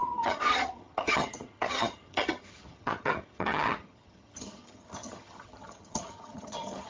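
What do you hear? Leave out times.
Kitchen handling sounds: scattered light clicks.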